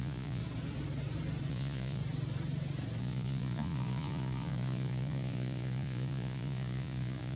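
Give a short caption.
Insects calling in a steady, unbroken high-pitched drone over a low hum, with a couple of faint clicks.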